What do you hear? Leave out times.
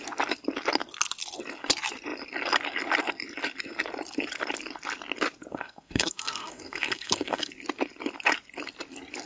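Close-miked chewing of forkfuls of pesto pasta: steady wet mouth sounds with many small sharp clicks and smacks.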